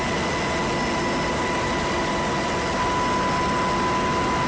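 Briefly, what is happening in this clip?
Military helicopter in flight, heard from inside the cabin: a steady, loud drone of rotor and turbine with a high whine held at one pitch.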